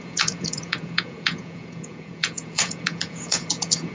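Computer keyboard keystrokes and clicks, irregular and sharp, with a short pause about halfway through.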